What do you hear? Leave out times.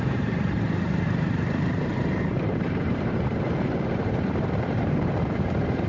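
Motorcycle running at steady riding speed, with heavy wind buffeting on the microphone.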